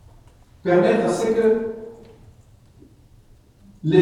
Ottignies-Louvain-la-Neuve, Belgique - A course of economy
A course of economy, in the Agora auditoire.
Ottignies-Louvain-la-Neuve, Belgium, 11 March 2016, 17:05